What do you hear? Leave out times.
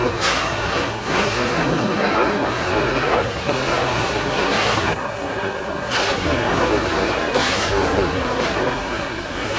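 Newly opened lava fissure erupting: a continuous deep rumbling rush, broken by several sudden blasts as lava spatter is thrown up.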